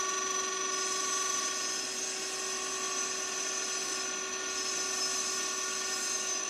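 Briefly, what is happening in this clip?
CNC stone carving router's spindle cutting a stone sculpture turned on a rotary axis: a loud, steady whine of several held tones over the grinding of the cutter in stone.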